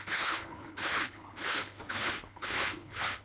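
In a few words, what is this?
broom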